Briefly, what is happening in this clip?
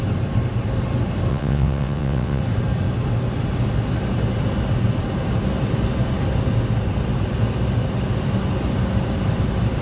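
Cessna 208 Caravan's single turboprop engine and propeller droning steadily, heard from inside the cockpit, with a constant low hum and a thin steady whine over it.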